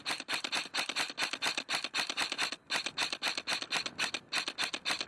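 A rapid, evenly spaced series of sharp clicks, about seven a second, with a short break just under three seconds in.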